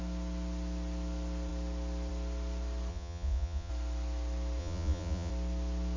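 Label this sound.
electrical hum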